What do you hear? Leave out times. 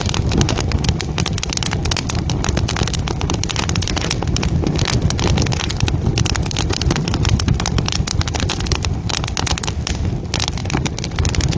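Teepee campfire of sticks burning, crackling and snapping with dense, irregular pops over a steady low rumble.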